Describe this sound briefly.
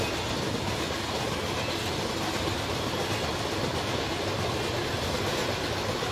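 Freight train rolling past close by: a steady rumble of steel wheels on the rails with clickety-clack from the wagons.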